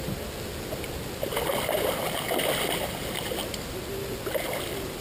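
Kayak paddle stroke in calm water: the blade dipping and pulling, with small splashes and drips over a couple of seconds in the middle, and one more short splash or knock a little later.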